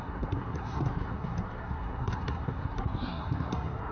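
Footballs being kicked back and forth on a grass pitch: a run of short, dull thuds, the loudest about a second in.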